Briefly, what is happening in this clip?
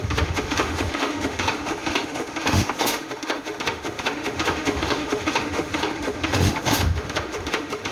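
Associated Chore Boy hit-and-miss engine running: a fast mechanical clatter from the valve gear.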